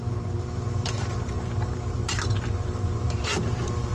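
Metal spoon clinking against an aluminium pot while stirring tamarind soup mix into the broth: four sharp clinks, two of them close together, over a steady low hum.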